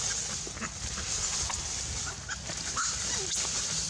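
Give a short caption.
Macaque monkeys squealing and screeching in high-pitched, sliding cries.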